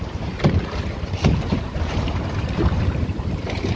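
A small fishing boat underway over choppy water: steady wind buffeting the microphone over the rush of the run, with a few sharp knocks as the hull slaps the waves.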